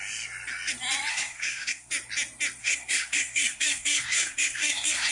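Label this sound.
duck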